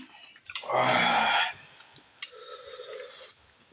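A man lets out one loud, voiced sigh through the mouth about a second in, followed by softer breathing and small mouth clicks of chewing while eating with his hands.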